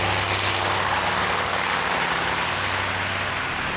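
Radial piston engines of a World War II propeller warbird running, a steady low drone under broad engine noise that slowly fades and grows duller.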